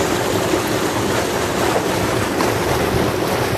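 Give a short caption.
Steady rushing noise of wind on the microphone, with a low wavering hum underneath.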